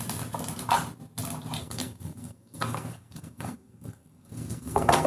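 Thick, wet ground-lentil paste being scraped out of a steel bowl and dropped into a pan of hot oil and whole spices: irregular soft scrapes and plops, with a few louder scrapes spread through.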